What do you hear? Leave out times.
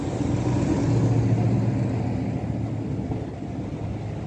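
British Rail Class 03 diesel shunter D2084 passing at low speed with a rake of coaches.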